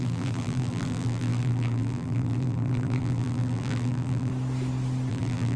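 A steady low hum that holds one unchanging pitch with a fainter overtone, with a few faint short high ticks or chirps over it.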